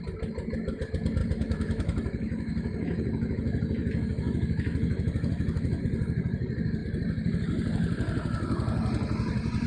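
Shantui SE90-9 crawler excavator's diesel engine running steadily with a fast, even pulse as the machine digs and lifts a bucket of soil.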